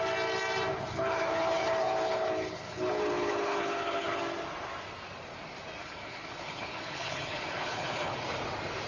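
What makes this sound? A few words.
freight train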